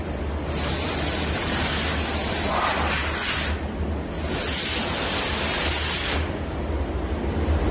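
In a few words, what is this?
air blow gun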